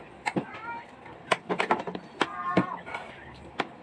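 Spoon and metal bowl clinking against plates during a meal, a string of sharp clinks at irregular intervals. Two short high-pitched calls come between them, one rising about a second in and another near three seconds.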